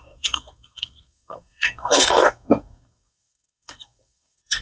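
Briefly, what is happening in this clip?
A person eating close to the microphone: chewing and biting, heard as irregular short crunches and smacks.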